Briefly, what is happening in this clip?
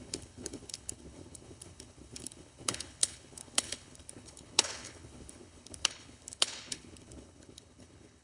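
Wood fire burning: logs crackling with about a dozen irregular sharp pops over a low steady rumble.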